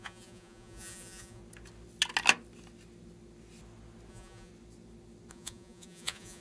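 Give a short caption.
Hands handling hollow plastic containers, including a large lip-shaped plastic case.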